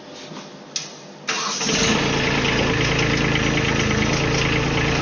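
Compact tractor engine starting about one and a half seconds in, then running steadily.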